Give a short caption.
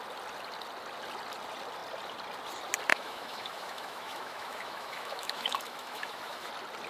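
Creek water gurgling as a collapsible bucket is dipped in to fill.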